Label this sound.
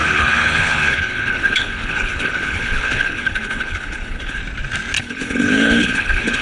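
dirt bike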